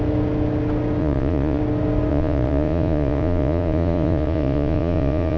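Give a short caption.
Aquarium equipment running: a steady electric hum of a few held tones over an even hiss, unchanging throughout.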